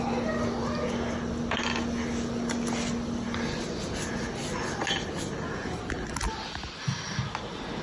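Scattered faint taps and clicks of a baby's hands patting and picking at a plastic high-chair tray, over a low steady hum that stops about three and a half seconds in.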